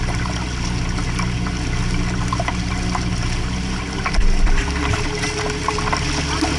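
Motorboat under way: a steady low engine hum with water rushing and splashing along the hull close to the waterline. A couple of loud thumps come about four seconds in, after which the low hum changes.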